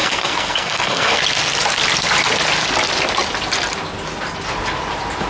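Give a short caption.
Tempura sizzling in the hot oil of a commercial deep fryer, a steady dense hiss.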